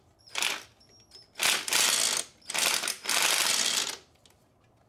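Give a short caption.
Ratchet wrench clicking in several short runs as it works the bolts holding the fuel rail, with scattered clicks and taps of tools on metal between.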